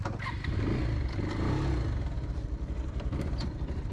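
Motorcycle engine running, its revs rising and falling.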